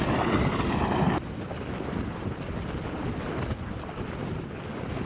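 Wind buffeting the camera's microphone, a dense rushing noise heaviest in the bass. It drops suddenly about one and a half seconds in, then carries on at a lower level.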